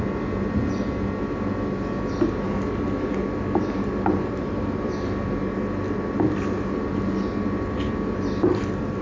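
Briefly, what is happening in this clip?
A vegetable sauce thickened with cornstarch slurry cooking in a frying pan, over a steady hum, with about eight sharp clicks of a utensil against the pan spread through.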